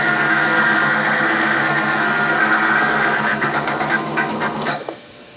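Baby Lock Allure Plus computerized sewing machine running steadily on its bobbin winder as it fills a nearly full bobbin, with a few ticks before the motor stops suddenly about four and a half seconds in.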